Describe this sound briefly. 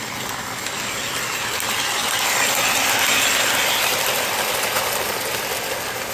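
Model trains running around a layout, the sound of their motors and wheels on the track growing louder each time a train passes close by.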